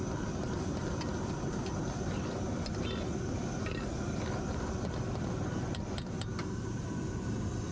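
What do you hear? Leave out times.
Steady roar of a gas wok burner under a wok of noodles sizzling in oil and sauce. Sharp clinks of a metal ladle against the wok come now and then.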